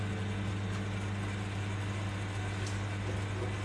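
Steady low hum with a fixed pitch, unchanging throughout, like an appliance or electrical hum in the room.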